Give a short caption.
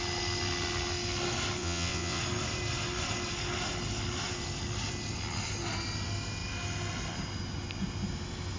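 Gaui Hurricane 425 electric RC helicopter in flight.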